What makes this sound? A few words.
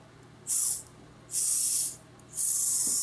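mouth hiss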